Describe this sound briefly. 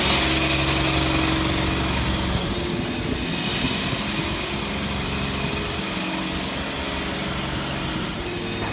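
Motor vehicle engines running in street traffic, with a low engine drone that shifts in pitch.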